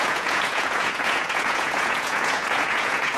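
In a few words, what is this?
applause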